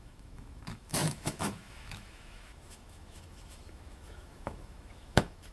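Hand-cranked egg-beater drill boring into a wooden block: a few short clicking, rasping strokes about a second in, otherwise faint, with a sharp knock near the end.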